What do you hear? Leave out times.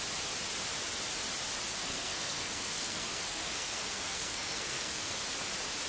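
Steady hiss of static, brighter toward the treble, with no change or other sound throughout.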